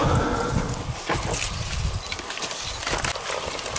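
Grapevine leaves rustling and stems and bunches being handled while grapes are picked by hand, with scattered sharp clicks; one sharp click a little over a second in is the loudest.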